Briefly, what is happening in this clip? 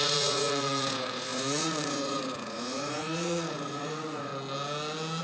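O.S. 40 FP two-stroke glow engine of a 40-inch RC Yak model plane in flight, swinging an 11x4 propeller and exhausting through a Mac's header.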